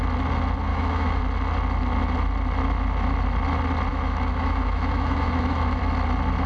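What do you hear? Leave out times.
Open-frame ultralight aircraft's engine and pusher propeller running steadily in cruise flight, with wind rushing over the strut-mounted camera.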